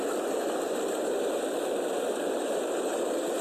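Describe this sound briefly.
Steady rushing of a steaming volcanic mudflow surging over and around boulders during an eruption of Mount Semeru.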